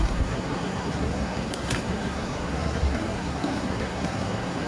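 Wind buffeting the microphone on an open hillside: a steady rushing noise with a gusty low rumble. It carries a few sharp clicks about two seconds in.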